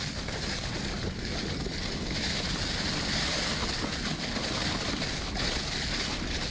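Mountain bike rolling steadily along a trail covered in dry fallen leaves: tyre and ride noise mixed with wind rushing over the microphone.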